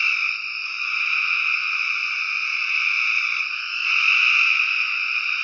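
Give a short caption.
Full chorus of Cope's gray treefrogs: many males' trilling calls overlapping into an unbroken, high-pitched din that swells and eases slightly in loudness.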